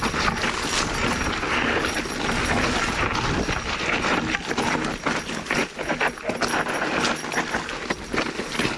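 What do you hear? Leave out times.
Mountain bike descending a rocky, overgrown singletrack: a continual clatter and rattle of the bike over rocks, with brush scraping against the bike and rider.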